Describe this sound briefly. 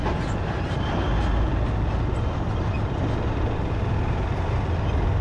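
Steady low rumble of engines and road traffic heard from a moving bike in city streets, with wind noise on the microphone.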